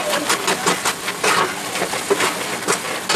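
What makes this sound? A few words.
spoon in pan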